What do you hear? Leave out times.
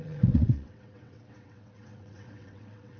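Candy front-loading washing machine filling with water for its rinse: water running into the drum over a steady low hum.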